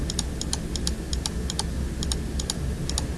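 About fifteen faint clicks, many in close pairs, as a sum is entered key by key into a calculator program on a computer.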